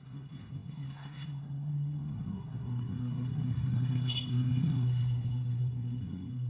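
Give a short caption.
A motor vehicle's engine running.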